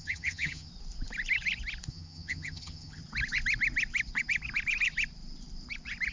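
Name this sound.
gosling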